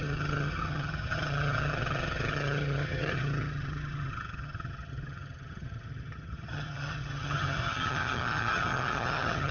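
Dirt bike engines revving as riders work through a deep mud hole, growing louder near the end as a bike powers through the mud.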